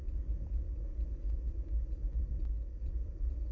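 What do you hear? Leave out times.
Wind buffeting a GoPro Hero4 Session's microphone on a moving bicycle.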